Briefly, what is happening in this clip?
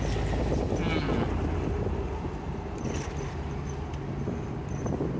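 Jeep engine running under way while driving, with road and wind noise in the cab.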